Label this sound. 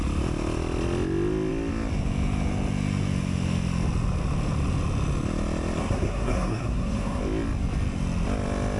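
dirt bike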